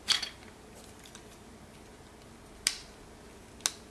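Small plastic clicks from handling an action figure as a plastic axe accessory is pushed into its hand: three short, sharp clicks, one near the start, one about three seconds in and one near the end.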